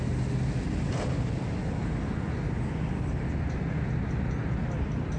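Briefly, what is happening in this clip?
An engine running steadily, a low even hum throughout.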